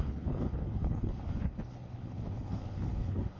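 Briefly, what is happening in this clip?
Straight-piped Mack truck engine pulling hard under a heavy lowbed load of about 58 tonnes, with wind buffeting the microphone.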